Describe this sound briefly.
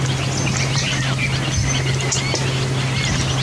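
Birds chirping and calling on and off over a steady low hum.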